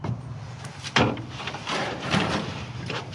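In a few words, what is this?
drill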